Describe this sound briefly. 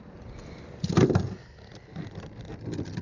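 Handling noise in a fishing boat as a fish is brought down to the deck to be weighed.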